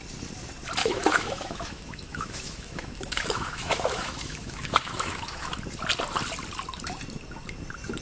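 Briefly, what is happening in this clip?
Water splashing and sloshing in a shallow stream in several short bursts, over a steady background of running water.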